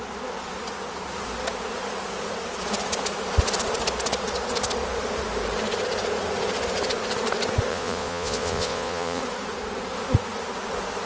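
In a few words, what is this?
honeybees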